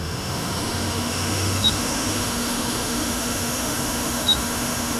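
Hot air rework station blowing a steady hiss of air that swells in over the first second, heating a shorted capacitor to desolder it from a logic board. Two short high beeps come about two seconds and four and a half seconds in.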